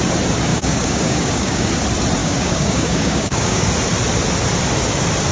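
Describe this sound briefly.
Waterfall and rocky mountain stream rushing steadily, as one even roar of falling water.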